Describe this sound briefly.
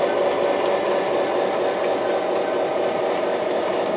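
O gauge model freight train running along the yard track: a steady sound of wheels on rails and motor, slowly growing fainter as the train pulls away.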